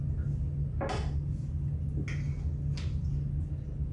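Knife and fork working through a bacon-wrapped sausage roll on a plate: one sharp clink or scrape of cutlery on the plate about a second in, then two fainter ones, over a steady low hum.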